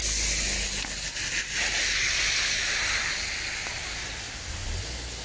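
Road traffic on wet roads: a steady low rumble with tyre hiss that slowly fades.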